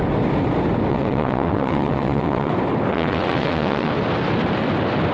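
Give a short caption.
Wind buffeting on the microphone mixed with the rolling roar of a downhill longboard on Seismic Alpha urethane wheels running fast on asphalt.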